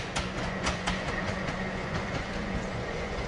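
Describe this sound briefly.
Riga-built RVZ-6 two-car tram train passing on its track. It approaches with a rising rumble and hum.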